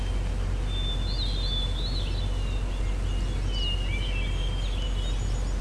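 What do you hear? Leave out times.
Birds singing and chirping on and off in the background over a steady low rumble, with a couple of brief clicks.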